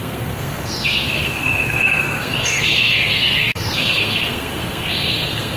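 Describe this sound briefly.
Spring woodland bird chorus: several birds singing and calling at once in short, high chirps and trills throughout, over a faint steady low hum.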